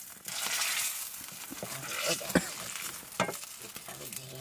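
Hot oil sizzling in an iron wok as bits of spice fry in it, with an iron ladle stirring and clinking against the pan. The sizzle swells loud about half a second in, then settles to a steady hiss with a few clinks of the ladle.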